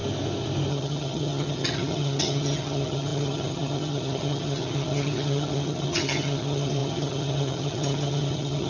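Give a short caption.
Knife cutting carp flesh on a granite countertop, with scattered light clicks of the blade and fish pieces against the stone, over a steady low hum.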